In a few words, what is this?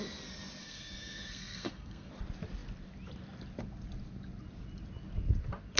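fishing reel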